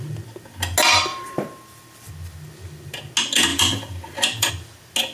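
Sharp metal clicks and clinks of a hex key working the set screw in the steel guide block of a Delta 9-inch bandsaw. The loudest clink comes about a second in and rings briefly. A quick run of lighter clicks follows past the middle, and two more come near the end.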